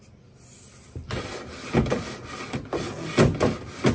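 A cable being pushed along between a car's headliner and the roof, rubbing and scraping against the trim in a series of strokes. It starts about a second in, with the loudest scrapes near the middle and again shortly before the end.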